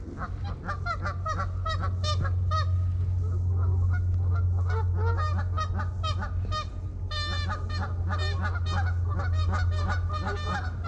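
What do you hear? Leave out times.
A flock of geese honking, many calls overlapping.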